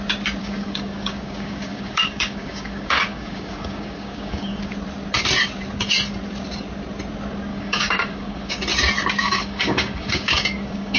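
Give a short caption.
Kitchen utensils and dishes clinking and knocking now and then: spoon, bowls and pot handled on a stone counter, over a steady low hum.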